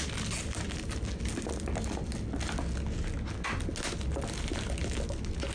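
Crinkly plastic food packaging, the wrapping of the noodles about to be eaten, being handled and torn open: irregular rustling with sharp crackles, the loudest a pair a little under four seconds in.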